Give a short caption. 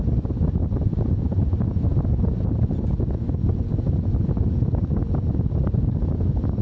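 Excavator running under load while compacting trench backfill with a wheel attachment, heard from inside the cab: a steady, dense low rumble with scattered small knocks and rattles.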